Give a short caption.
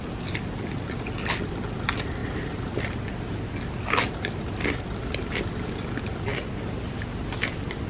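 A person biting and chewing a chocolate-coated peanut-butter puffed-rice bar with peanuts: irregular small crisp crunches and wet mouth clicks, a few louder crunches scattered through.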